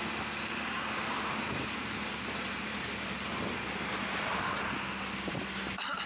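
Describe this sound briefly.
Tourist road train on the move: a steady engine hum with road and wind noise.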